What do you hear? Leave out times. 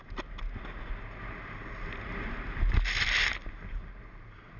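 Snowboard sliding and carving down steep snow, the board's edge hissing and scraping through the snow with wind rushing over the camera microphone. The rushing rises and falls in waves.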